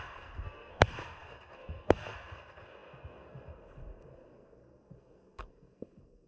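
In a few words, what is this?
shotgun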